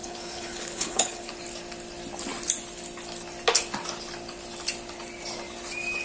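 Eating at a table: a few sharp clicks and clinks of a spoon and fingers against china and plastic bowls, over a steady low hum.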